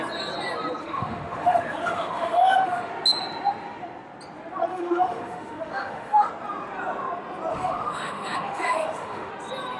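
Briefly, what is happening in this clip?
Background voices of people calling out and talking across a large gym hall.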